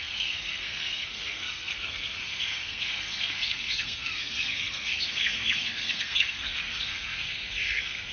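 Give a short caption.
A dense chorus of many small birds chirping and twittering continuously, with a few louder single calls standing out now and then.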